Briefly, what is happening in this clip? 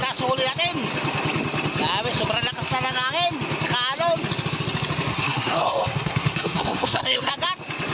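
Outrigger fishing boat's engine running steadily under way, a rapid even pulsing, with people's voices over it.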